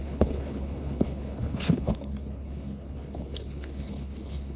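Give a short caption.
Cardboard box being handled and opened.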